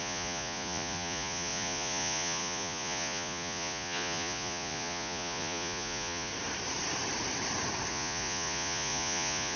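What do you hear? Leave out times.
Heavy ocean surf.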